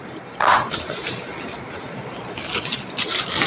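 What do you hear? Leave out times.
Plastic courier mailer bag crinkling and being torn open by hand, with scattered clicks and taps from handling.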